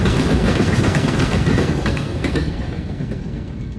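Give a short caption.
CSX coal train cars rolling past, a steady rumble with rapid wheel clicks over the rail joints.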